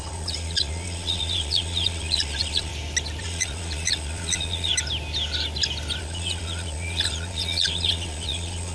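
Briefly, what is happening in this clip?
A flock of helmeted guineafowl calling.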